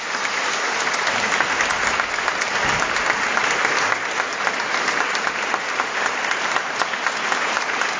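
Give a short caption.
Audience applauding.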